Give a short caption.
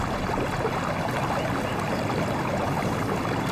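Shallow river water running over stones, a steady babbling with fine crackle.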